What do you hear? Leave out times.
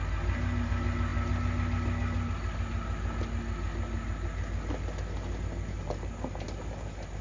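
Dump truck engine comes in suddenly and runs with a low, evenly pulsing rumble.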